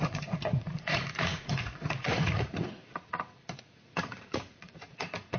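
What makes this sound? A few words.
die-cutting machine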